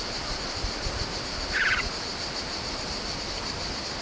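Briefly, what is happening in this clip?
A steady high-pitched drone.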